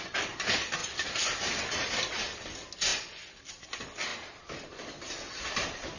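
Metal tent-frame pipes knocking and clanking as they are handled, with a scraping, rustling stretch early on, a sharp knock about two and a half seconds in, and three sharp knocks in quick succession near the end.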